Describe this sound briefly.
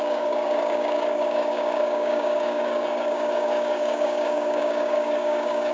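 Small benchtop metal lathe running steadily at speed, its motor and drive giving a constant whine of several steady tones over a rushing hiss, while a micro-mesh pad is held against the spinning acrylic pipe stem to polish it.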